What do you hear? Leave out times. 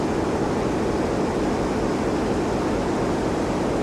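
Loud, steady machinery din of a ship's engine room, with pumps and motors running.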